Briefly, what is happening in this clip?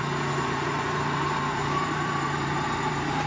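Small engine of the ThawRig's equipment running steadily at constant speed.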